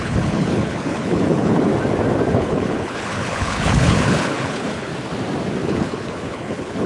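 Wind buffeting the microphone over the rush and splash of a choppy sea, swelling louder twice in gusts.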